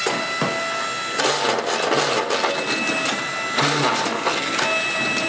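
QMC12-15 mobile egg-laying concrete block machine running: a steady mechanical whirr with several whining tones that shift a few times.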